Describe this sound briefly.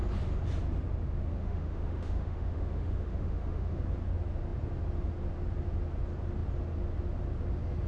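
Car driving through city streets: a steady low rumble of engine and road noise.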